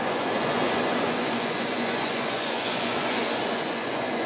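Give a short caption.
Doctor Yellow T5, a JR Central 923-series Shinkansen inspection train, moving past along the platform at low speed.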